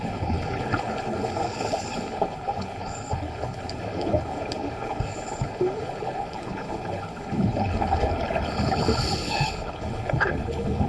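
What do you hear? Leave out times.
Muffled underwater gurgling picked up through a diving camera, with a scuba diver's breathing.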